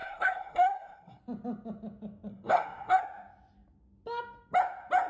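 A small wire-haired dachshund barking in sharp, high yaps, about eight in three quick groups, with a lower-pitched grumble between the first two groups. It is barking at a tennis ball lying on the floor in front of it.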